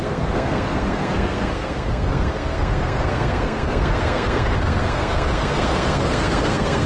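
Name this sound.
ocean waves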